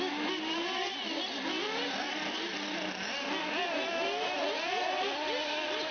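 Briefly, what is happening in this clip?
Several nitro-powered 1/8-scale R/C cars running laps on a dirt track, their small two-stroke glow engines whining and revving up and down over one another as they accelerate and brake.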